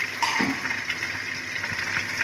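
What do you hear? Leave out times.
Marinated chicken pieces sizzling in hot oil in a nonstick wok, a steady hiss full of small crackles.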